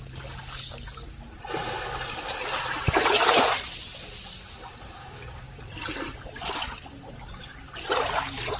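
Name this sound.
ocean waves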